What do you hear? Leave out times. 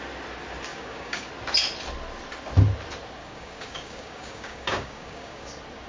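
Sharp clinks and knocks of a small Stirling engine kit's metal base plate being set down on a ceramic mug and handled into place: about half a dozen irregular hits.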